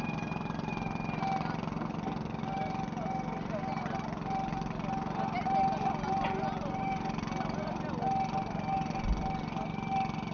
Porto, Passeio Allegre - fishermen at work
seaside, fishermen at work
Portugal, 16 October 2010